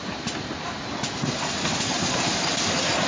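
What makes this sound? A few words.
steam train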